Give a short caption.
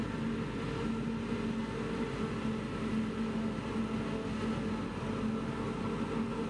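A New Holland FX60 self-propelled forage harvester chopping maize, with a tractor and silage trailer running alongside: a loud, steady engine drone.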